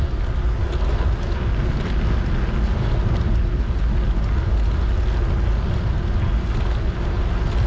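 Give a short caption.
Steady low rumble of wind buffeting an action camera's microphone on a moving bicycle, with the tyres rolling over paving stones.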